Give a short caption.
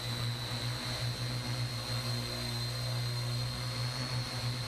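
Parrot AR.Drone quadcopter's four motors and propellers running in flight, heard close up from a camera mounted on the drone: a loud, steady buzzing hum with a high whine that wavers slightly in pitch.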